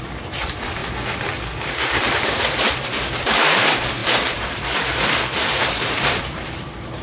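Thin heat-proof plastic slow cooker liner rustling and crinkling as it is handled and spread out, in irregular bursts that are loudest about three and a half seconds in and die down near the end.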